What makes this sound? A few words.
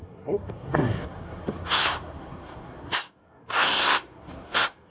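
compressed air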